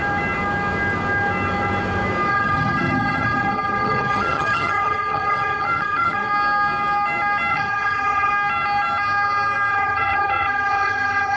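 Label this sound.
siren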